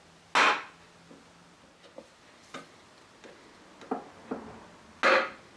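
Sharp knocks on wood: three loud strikes, the loudest about half a second in and another near the end, with several lighter taps between them, as of tools worked or set down on a wooden workpiece.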